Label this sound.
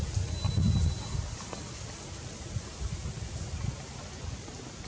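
wind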